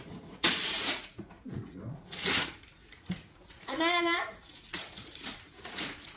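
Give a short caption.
Wrapping paper being ripped off a gift box in several quick tears, with crackling paper between them.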